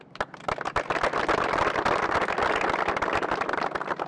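A group of people clapping: a few scattered claps at first, swelling within about a second into thick, steady applause.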